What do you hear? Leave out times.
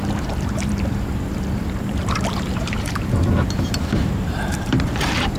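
Kayak paddling: the paddle stroking through the water and water lapping at the plastic hull.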